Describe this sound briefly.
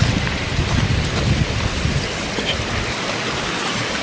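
Shallow snowmelt stream running over gravel and stones, a steady rushing hiss.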